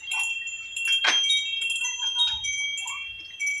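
Wind chimes ringing, several high steady notes overlapping and dying away. One short click sounds just over a second in.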